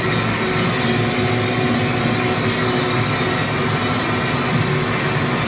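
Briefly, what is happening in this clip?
John Deere 6155M tractor's six-cylinder diesel running steadily under load, with the Krone CF 155 XC Plus round baler working behind it, heard from inside the cab as an even drone with a steady hum.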